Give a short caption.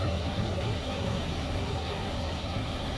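Large vertical band sawmill running steadily while its blade rips a cananga (ylang-ylang) log into thin stick-sized beams, with a few brief dips in level.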